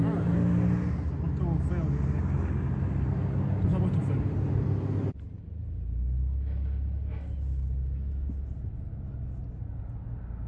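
Road traffic: car engines running and passing by, with a man's voice laughing briefly near the start. About four and a half seconds in it cuts off abruptly to a quieter, steady low rumble of distant traffic.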